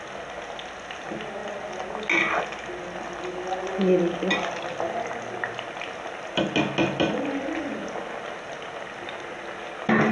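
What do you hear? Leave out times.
Cauliflower pakoras deep-frying in hot oil in a kadhai, a faint steady sizzle, with a ladle knocking against the pan as they are turned.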